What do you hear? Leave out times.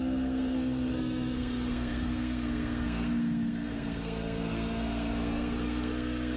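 Aprilia Tuono V4 1100's V4 engine heard onboard at track speed, its pitch rising and falling repeatedly as the throttle is opened and rolled off through corners.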